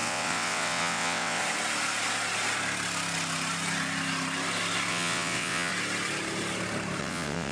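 Pickup truck engine running hard under load as the truck ploughs through deep mud, with a dense rush of tyre and mud noise; the engine pitch steps up about three seconds in.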